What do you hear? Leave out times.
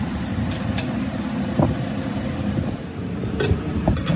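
Workshop machinery running steadily, with scattered sharp metallic clinks and taps as a truck flywheel is handled and set in a lathe chuck.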